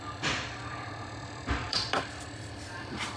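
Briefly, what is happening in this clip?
A few sharp clicks and knocks.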